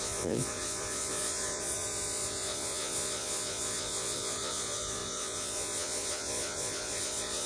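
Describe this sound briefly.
Electric hair clipper with a No. 2 guide comb, lever closed, running with a steady hum while it cuts through short hair, blending out the line left by the No. 1 guard in a fade.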